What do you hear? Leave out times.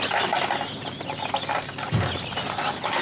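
A brood of nine-day-old chicks peeping continuously, many short high falling chirps overlapping.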